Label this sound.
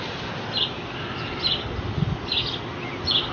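chirping animal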